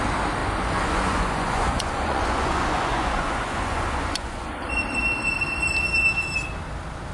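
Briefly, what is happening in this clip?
Road traffic on a busy street: cars and vans passing one after another in slow swells.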